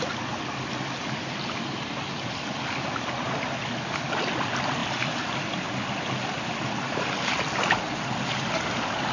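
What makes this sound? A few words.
creek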